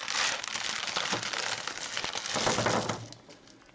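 Foil-wrapped candies poured out of a plastic bag onto a wooden table: a dense rustle of the bag and wrappers with the candies clattering down. It is loudest near the end of the pour and stops about three seconds in.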